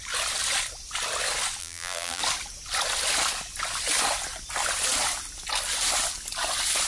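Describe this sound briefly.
Hands splashing and sloshing through shallow muddy water while groping for fish, a run of short, irregular splashes.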